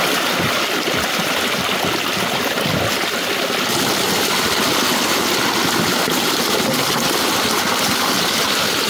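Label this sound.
waterfall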